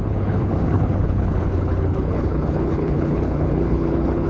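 Adventure motorcycle engine running at a steady cruise, with wind and road noise.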